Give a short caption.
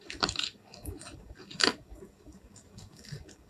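Fingers grabbing and pulling a fried chicken drumstick coated in chilli sauce from the pile.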